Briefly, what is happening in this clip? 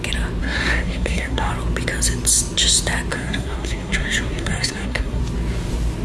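Soft whispering close to the microphone in two stretches, over a steady run of fine clicks and taps from a glass perfume bottle being handled.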